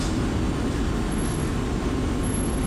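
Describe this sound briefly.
Steady rumbling noise of a New York City subway train at the station, with a faint high steady whine.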